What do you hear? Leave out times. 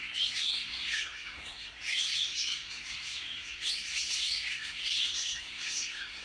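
Many caged pet birds, including finches, cockatiels and budgerigars, chirping and chattering at once in a dense, unbroken twittering.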